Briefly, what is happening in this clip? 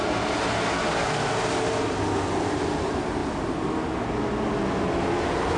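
Several dirt-track racing pickup trucks running at racing speed around a dirt oval. Their engine notes blend into a continuous loud drone that rises and falls as the trucks pass.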